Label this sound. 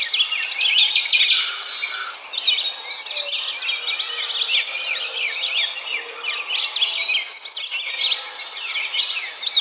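songbirds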